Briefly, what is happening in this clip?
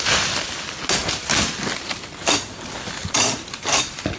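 Dry bamboo and palm stems being chopped and snapped while clearing bush: about seven sharp cracks at uneven intervals.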